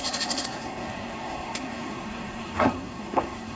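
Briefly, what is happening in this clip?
Cooking in a steel saucepan: a few sharp knocks and scrapes of a wooden spoon against the pan over a steady hum.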